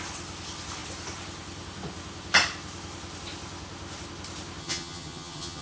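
A machine drones steadily in the background, which the owner says has been running very noisily since a faulty repair. Over it come light clinks of dishes and utensils on a kitchen counter, with one sharp clack a little under two and a half seconds in.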